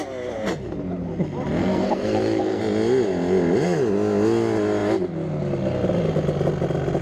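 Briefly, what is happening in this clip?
Sport quad engines running and revving.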